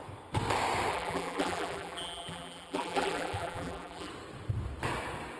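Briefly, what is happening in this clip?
Squash rally in an enclosed court.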